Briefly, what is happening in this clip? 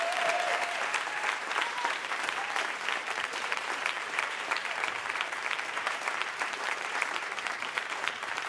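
Audience applauding.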